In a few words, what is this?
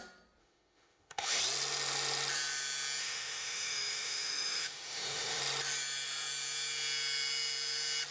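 angle grinder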